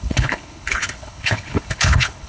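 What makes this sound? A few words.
footsteps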